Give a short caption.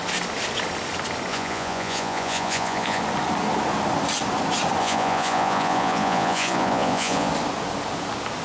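Paper towel wiped lightly over a varnished, painted woodcarving: soft rubbing with many irregular small ticks.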